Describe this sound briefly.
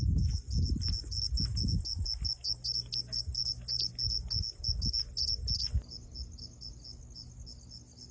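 Crickets chirping in a steady, high-pitched pulsing chorus.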